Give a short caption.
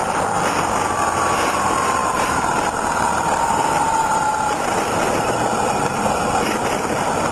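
Motorcycle engine running under way, heard with a steady rush of road and wind noise.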